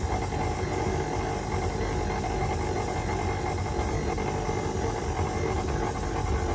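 Electric stand mixer running steadily, its motor humming and whining evenly as the dough hook turns flour and liquid into dough.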